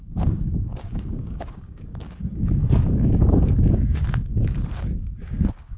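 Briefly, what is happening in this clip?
Footsteps on loose rock and scree at a steady walking pace.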